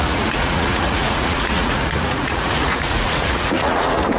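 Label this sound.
fireworks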